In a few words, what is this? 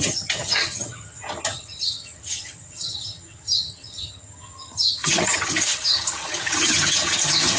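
deep frying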